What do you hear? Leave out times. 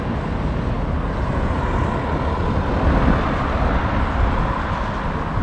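Outdoor traffic noise: a motor vehicle running by over a steady low rumble.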